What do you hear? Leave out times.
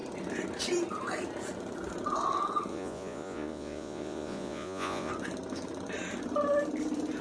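Hoverboard vibrating under a standing rider: a steady, rapid buzzing rattle from the self-balancing board's motors, with the board shaking the rider's legs.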